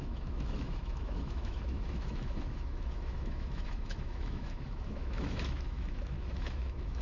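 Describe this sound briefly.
Car driving, heard from inside the cabin: a steady low rumble of engine and road with scattered knocks and rattles.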